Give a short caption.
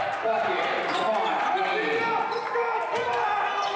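A basketball bouncing on a hardwood gym floor amid indistinct chatter and shouts from spectators and players, echoing in a large hall.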